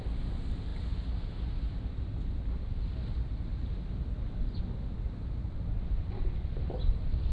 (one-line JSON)
{"title": "龍門漁港, Huxi Township - Next to the pier", "date": "2014-10-21 10:25:00", "description": "Next to the pier", "latitude": "23.56", "longitude": "119.68", "altitude": "3", "timezone": "Asia/Taipei"}